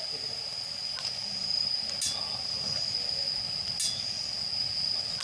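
Wood fire crackling: four sharp pops about a second or so apart, over a steady high-pitched tone.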